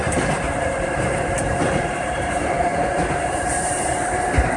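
Electric commuter train running through a tunnel, heard from inside the front cab: a steady rumble with a humming tone, and a single thump about four and a half seconds in.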